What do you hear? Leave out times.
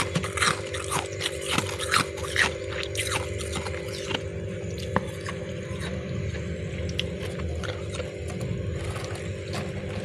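Crisp crunching of refrozen powdery freezer frost.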